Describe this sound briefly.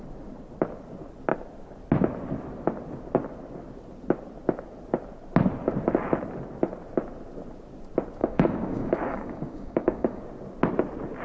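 Distant New Year's Eve fireworks going off: many sharp bangs at irregular intervals, a few much louder than the rest, over a constant din of fainter bangs.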